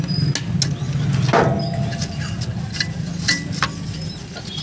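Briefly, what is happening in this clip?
A screwdriver and hands clinking against the metal of a JCB fuel filter housing: a scattered series of sharp metallic clicks and taps.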